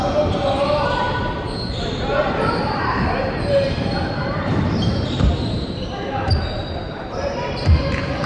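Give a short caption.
Basketball bouncing on a hardwood court during play, with voices calling out, all echoing in a large gym hall.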